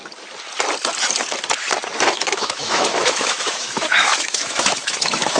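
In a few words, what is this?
duck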